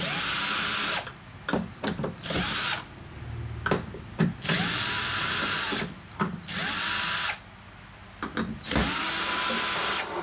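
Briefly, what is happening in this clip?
Cordless electric screwdriver backing screws out of a Samsung LCD TV's plastic back cover.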